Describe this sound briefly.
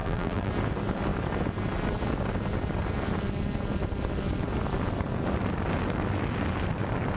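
Multirotor drone's motors and propellers running with a steady hum of several pitched tones over a hiss, carried close to the microphone, with some wind noise on the microphone.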